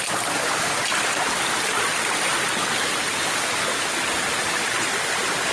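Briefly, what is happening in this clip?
Shallow forest stream running over stones, a steady trickling flow.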